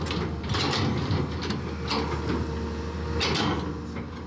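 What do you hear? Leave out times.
Caterpillar hydraulic excavator's diesel engine running steadily as the bucket digs into dry soil. Frequent irregular knocks and scrapes come from the bucket and its linkage.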